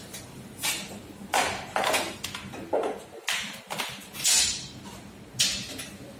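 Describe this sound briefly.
Scattered clicks and metallic knocks from a steel laptop charging cart being handled: the key lock on its lower access panel turning and the sheet-metal panel door opening.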